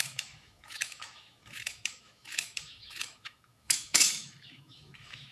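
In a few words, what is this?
scissors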